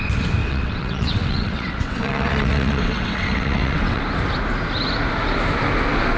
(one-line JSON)
{"title": "牡丹鄉石門路, Pingtung County - Township settlement center", "date": "2018-04-02 18:07:00", "description": "Child, traffic sound, Birds sound, Small village, Township settlement center", "latitude": "22.13", "longitude": "120.77", "altitude": "89", "timezone": "Asia/Taipei"}